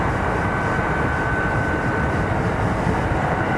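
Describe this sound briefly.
Kintetsu 1810 series electric train, motor car Mo 1826, running at speed: a steady rumble of wheels on rail with a traction motor and gear whine.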